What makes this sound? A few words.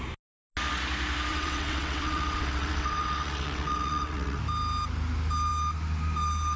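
reversing alarm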